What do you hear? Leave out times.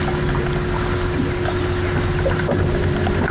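Small birds chirping in short bursts along the shore, over a steady low hum and whine from the bass boat.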